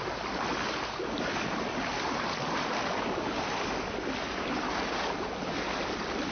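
Floodwater rushing along a flooded street in a steady, even rush, with wind noise on the microphone.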